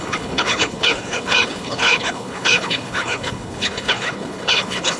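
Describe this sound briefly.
A black skimmer colony calling: many short, repeated barking calls from several birds, overlapping one another, over a steady background hiss.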